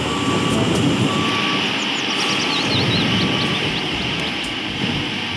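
Engine of a single-drum road roller running steadily under way, with a short beep repeating about once a second.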